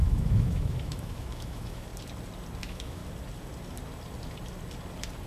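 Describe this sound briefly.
Steady rain falling.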